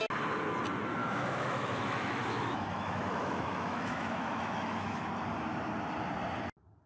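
Steady outdoor street traffic noise, an even hiss of passing cars, which cuts off abruptly near the end.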